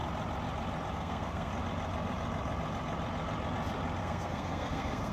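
A semi-truck's diesel engine running with a steady, loud drone.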